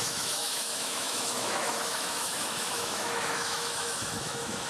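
Steady rushing wind on the microphone in strong storm inflow, with a faint steady hum underneath.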